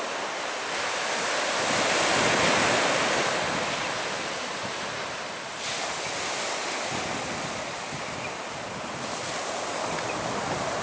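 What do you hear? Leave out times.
Surf and wind buffeting the microphone.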